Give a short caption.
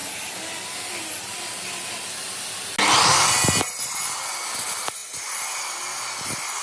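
Woodworking machines cutting weathered railway-sleeper timber in several short stretches that change abruptly: a jointer planing the face, a table saw ripping it, and a miter saw crosscutting the block. Each has a steady motor whine under the noise of the blade cutting through the wood.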